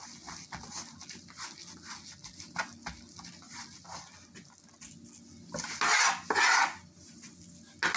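Gloved hands kneading and squeezing a mix of chopped shrimp, chicken, beef and cream cheese into a ball on a plastic cutting board: soft wet squishing with faint ticks. Three much louder noisy bursts come about five and a half, six and a half and seven and a half seconds in.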